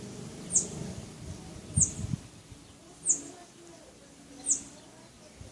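Bananaquit giving short, very high, thin call notes, five in a row at a steady pace of about one every second and a quarter, each falling slightly in pitch.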